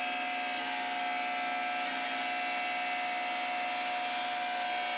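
Electric grinding mill (pulverizer) running steadily, grinding dried herb roots and stems to powder: a loud, even machine whine over a steady hum.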